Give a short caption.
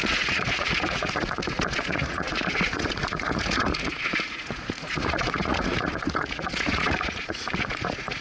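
Scott Aspect 35 hardtail mountain bike riding fast down a rough dirt and stone singletrack: steady tyre noise on the trail with constant rattling and knocks from the frame and components over bumps, mixed with wind noise on the action cam's microphone.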